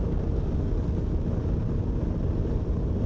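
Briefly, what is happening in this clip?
Adventure motorcycle cruising at a steady highway speed: its engine drones evenly under a constant rush of wind on the helmet-mounted microphone.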